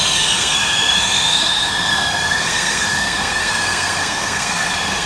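DJI Avata FPV drone's motors and propellers whining steadily in flight, a high pitch over a rushing hiss that wavers slightly with throttle.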